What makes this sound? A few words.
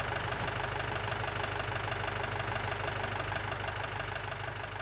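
tractor engine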